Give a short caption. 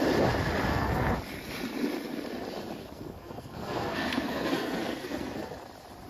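Wind buffeting the phone microphone: a loud rushing noise that swells and eases several times.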